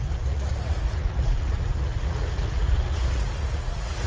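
Steady wind rumble on the microphone, over small waves washing against the breakwater's rocks.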